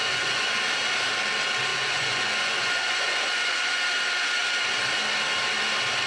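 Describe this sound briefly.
CNC mill engraving an aluminium panel.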